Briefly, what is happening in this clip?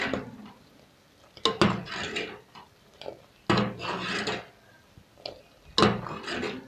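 A metal spoon scraping and knocking against the inside of a metal cooking pot as thick kadhi is stirred while it heats.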